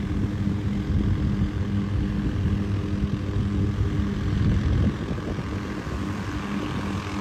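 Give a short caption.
MD 530G light helicopter flying low over the water.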